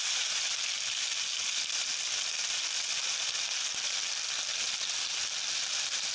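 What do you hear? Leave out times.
Masala-coated Indian mackerel frying in hot oil on a tawa: a loud, steady sizzle with fine crackling.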